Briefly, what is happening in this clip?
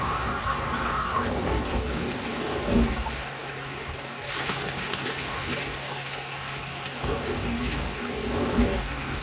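Murky water and sludge gushing and splashing out of a drain pipe outlet as the blocked line is flushed with a high-pressure jetting hose. The flow surges louder several times over a steady low hum.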